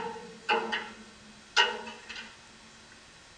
Lithuania, Vilnius, rain drops on metal
some kind of metallic watchtower and rain on it...recorded with contact mics
6 November 2012, 12:50